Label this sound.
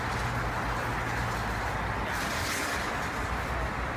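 traffic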